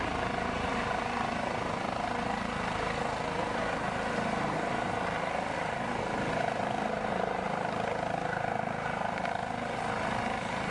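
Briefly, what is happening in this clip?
Eurocopter EC135 police helicopter hovering low, its twin turbines and main rotor running with a steady whine and whirring, joined by the shrouded Fenestron tail rotor.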